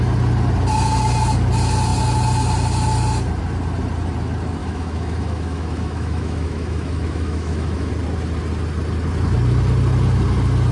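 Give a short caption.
Miniature park train's locomotive engine running steadily as it pulls the cars, its low drone swelling louder several times.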